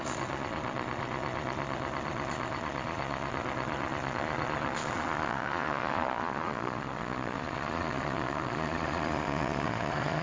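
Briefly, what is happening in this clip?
Diesel engine of a White cab-over truck driving slowly.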